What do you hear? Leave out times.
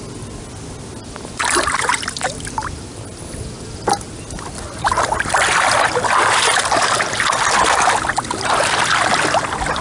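Shallow water splashing and sloshing as people wade and handle a fishing net, with a few sharper splashes.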